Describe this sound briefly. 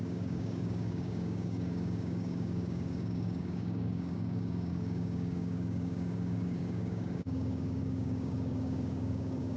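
Small two-seat piston helicopter's engine and rotor running with a steady drone, heard from inside the cabin.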